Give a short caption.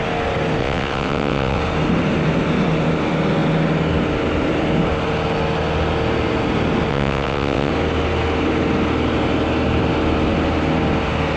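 Sonalika DI-750 III tractor's diesel engine running steadily under load, pulling a trolley heaped with sand through soft ground.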